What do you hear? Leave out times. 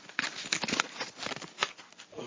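Packaging being handled: crinkling and tearing in irregular bursts.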